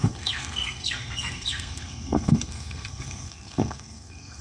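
Birds calling around the spot with short, quick falling chirps over a steady high insect drone, with a few soft knocks and one dull thump about two and a half seconds in.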